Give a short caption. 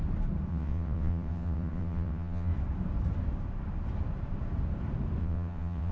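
Passenger train running along the track, heard from inside the coach as a steady low rumble.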